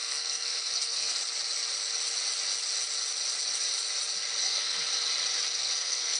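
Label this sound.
angle grinder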